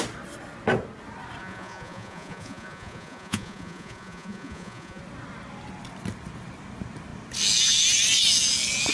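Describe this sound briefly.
Small electric motor and gearbox whirring as it drives a homemade Jansen-linkage walker's legs round.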